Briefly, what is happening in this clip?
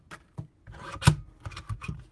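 Small sliding-blade paper trimmer cutting cardstock.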